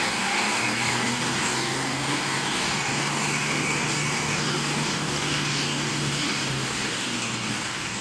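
Large diesel engine of a coal-loaded mining haul truck running steadily as the truck moves slowly past, a loud, even low hum that eases slightly near the end.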